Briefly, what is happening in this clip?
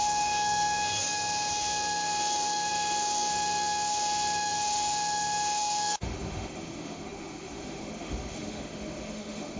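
Jewellery CNC engraving machine cutting gold bangles: a steady high spindle whine over a loud hiss from the cooling nozzle.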